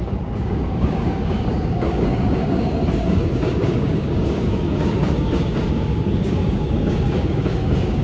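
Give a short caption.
An R160B subway train approaching and running into an elevated station.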